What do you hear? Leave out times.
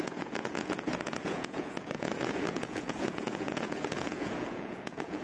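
Daytime fireworks.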